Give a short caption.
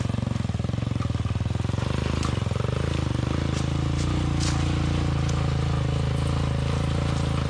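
Quad bike engine running as the ATV is ridden over loose riverbed stones, its pitch rising and falling several times as the throttle is opened and eased off.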